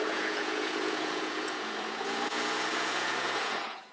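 Jeep Wrangler rolling slowly on gravel, its engine running at low speed with tyres crunching, then stopping; the engine note shifts about two seconds in and cuts off near the end as the engine is switched off.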